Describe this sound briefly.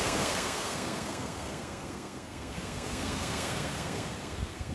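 Sea waves breaking over rocks and washing against concrete tetrapods.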